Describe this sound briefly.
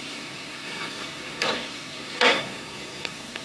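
Oil in a kadhai, still hot after the burner is turned off, sizzling with a steady hiss as deep-fried potato bread rolls are lifted out. A metal perforated skimmer clinks and scrapes against the pan at irregular moments throughout.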